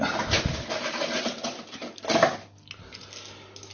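Coins clinking and jangling: a run of small metallic rattles and clicks, busiest in the first three seconds, with a louder clatter a little past the middle.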